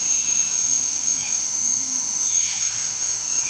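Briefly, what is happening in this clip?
A steady, high-pitched insect chorus drones throughout.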